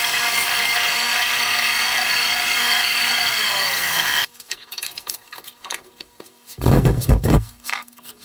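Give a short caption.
A bench grinder with a wire wheel runs steadily.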